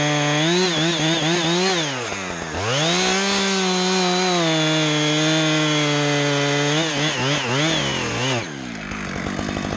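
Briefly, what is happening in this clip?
Gas chainsaw idling.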